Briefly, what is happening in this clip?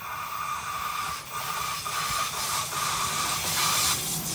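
Südostbahn Stadler FLIRT electric multiple unit passing close by.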